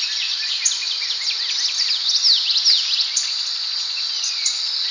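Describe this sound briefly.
Nature ambience: insects droning steadily at a high pitch, with many short chirping calls layered over the drone.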